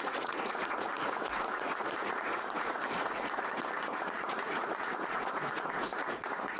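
Audience applauding: many hands clapping in a dense patter that starts suddenly and dies away near the end.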